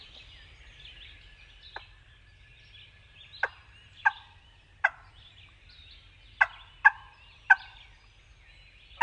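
A wild turkey gobbler calling after flying down from the roost: about eight short, sharp calls spread irregularly, the louder ones coming in the second half.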